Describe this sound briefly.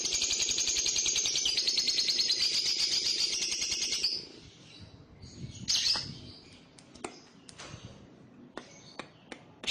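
Fischer's lovebird calling.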